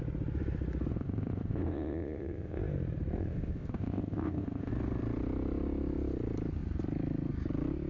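Kawasaki KLX300's single-cylinder four-stroke engine running on a dirt trail, its revs rising and falling with the throttle, with a few short clatters.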